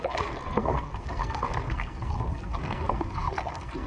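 Small waves lapping against a rocky shoreline, with irregular little splashes and gurgles.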